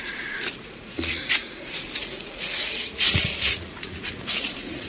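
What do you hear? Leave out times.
A hungry pet hamster screaming in short, scratchy bursts, spaced irregularly with pauses between them.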